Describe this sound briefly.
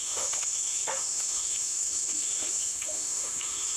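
Chickens clucking now and then, over a steady high hiss, with a few sharp clicks.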